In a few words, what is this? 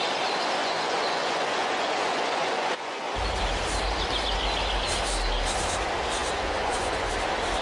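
pen writing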